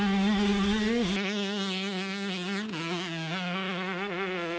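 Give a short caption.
A 2005 Honda CR125's single-cylinder two-stroke engine revving as the bike is ridden, its pitch rising and falling with the throttle.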